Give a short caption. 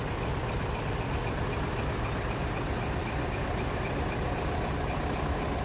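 Heavy truck's diesel engine running steadily at low revs, a continuous low throb from the exhaust that grows gradually louder.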